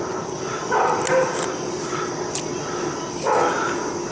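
Two short, muffled vocal sounds, about a second in and again about three and a half seconds in, over a steady faint hiss, with two faint clicks between them.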